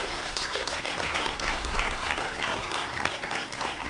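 A crowd applauding: many hands clapping in a dense, steady stream.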